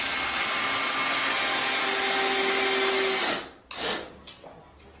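Hand-held electric power tool running on wood for about three and a half seconds, then cutting off, with a short second burst just after.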